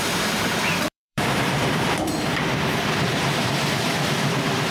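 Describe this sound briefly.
Posimatic EV5000 twin-head liquid filling machine running, with its conveyor and suction filling nozzles making a steady mechanical noise.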